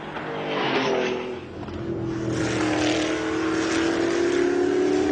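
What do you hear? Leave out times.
Can-Am race car engines at speed through a corner.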